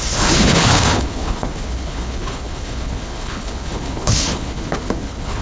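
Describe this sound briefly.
Small brush dabbing and tapping on canvas in faint light ticks and clicks.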